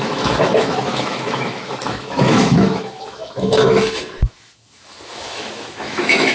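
A few clatters of steel cookware on a gas stove, as a steel plate is set over the chicken curry pan as a lid. About two-thirds of the way through the sound cuts out briefly after a sharp click.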